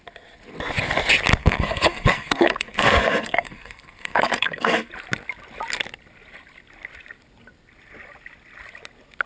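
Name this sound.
water splashing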